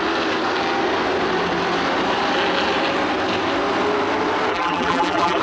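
Several dirt-track racing truck engines running hard in a pack, a steady loud drone of overlapping engine notes that drift slightly in pitch as the trucks circle.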